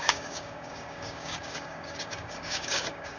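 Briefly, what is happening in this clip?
Hands handling a tin of smoked mussels and its packaging: a few scattered sharp clicks and taps.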